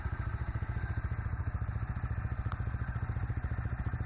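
Single-cylinder motorcycle engine idling, a steady, even thumping beat.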